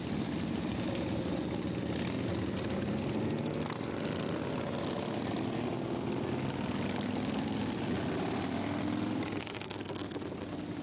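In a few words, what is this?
motorcycle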